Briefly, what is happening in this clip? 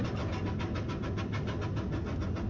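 Narrow-gauge steam locomotive running along the line, heard from on board: a loud, steady rush of rapid, even exhaust beats and rail noise.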